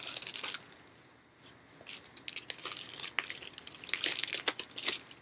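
Plastic packaging of a comic book grab bag being torn open and handled: a run of irregular crackling, rustling bursts and small clicks.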